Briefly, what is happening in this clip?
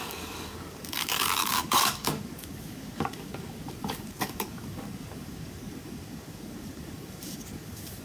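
Saran Wrap plastic film pulled off its roll in two long pulls.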